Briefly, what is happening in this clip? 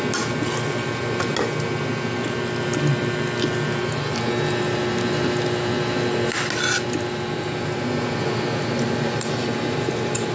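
Metal spoon clinking and scraping against a ceramic plate as rice is scooped up, in sharp single clinks.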